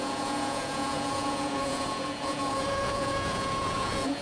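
Handheld micro router with a small electric motor, its bit cutting into a chipboard sheet: a steady whine over the grinding of the cut. The cutting noise stops abruptly near the end, leaving the motor running more quietly.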